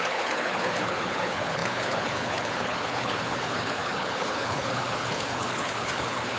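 Model trains running on their tracks: a steady, even rolling hiss.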